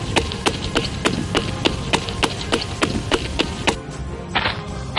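Quick footsteps of hard shoes on pavement, evenly spaced about three a second, growing fainter as they move away and stopping about four seconds in, followed by a couple of softer scuffs.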